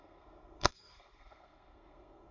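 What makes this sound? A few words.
pistol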